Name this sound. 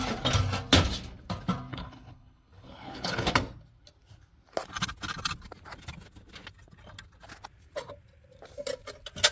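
vacuum cleaner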